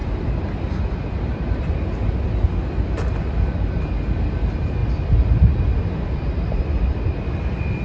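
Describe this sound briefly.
Outdoor background noise: a low, uneven rumble with a faint, steady high tone running through it.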